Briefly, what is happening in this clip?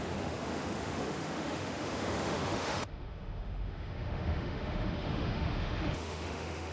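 Shore-break waves crashing against a rock ledge and whitewater washing over a rocky beach: a steady rush of surf.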